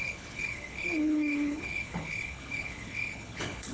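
Cricket chirping in a steady pulse, about three chirps a second, with a person's short hum about a second in and a brief click near the end.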